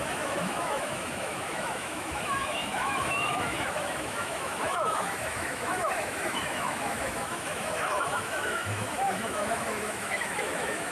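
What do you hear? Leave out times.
Steady rush of splashing, falling water from a water-park play structure, with a crowd's scattered shouts and chatter over it.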